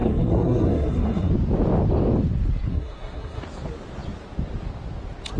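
Wind buffeting the microphone, a loud low rumble that eases off about halfway through.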